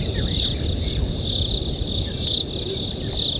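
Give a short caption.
A steady chorus of crickets trilling at a high pitch, with a few short low tones here and there.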